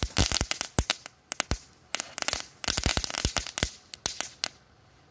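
Category 1 crackling firecracker (crackling cracker) going off: a rapid, irregular string of sharp crackles and pops for about four and a half seconds, then stopping.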